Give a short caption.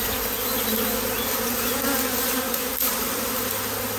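Honeybee swarm buzzing steadily, the even drone of many bees, while the swarm is being hived into a skep.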